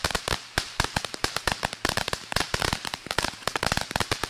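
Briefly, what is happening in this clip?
Ground fountain firework crackling.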